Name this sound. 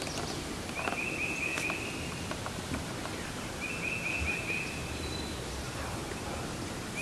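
songbird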